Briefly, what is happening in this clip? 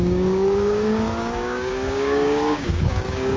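Sport motorcycle engine.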